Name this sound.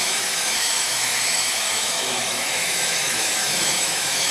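hair dryer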